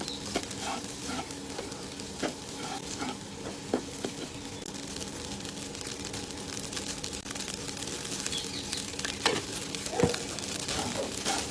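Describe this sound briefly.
Fried rice with mixed vegetables sizzling in a nonstick wok while a spatula stirs and scrapes it, giving many short scraping strokes over a steady sizzle.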